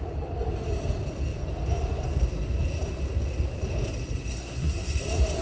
Sound effects > Natural elements and explosions
Wind of Humahuaca / Viento en humahuaca
viento en humahuca, haciendo vibrar los cables de una antena de telecomunicacione. grabado en mono con saken cs3 y sounddevices 744 --------------------------------------------------------------------------------------------------------------------------- Wind in Humahuca, vibrating the cables of a telecommunications antenna. Recorded in mono with Saken CS3 and SoundDevices 744
rustle, argentina, nature, storm, wind, viento, puna, humahuaca, field-recording, jujuy, gusts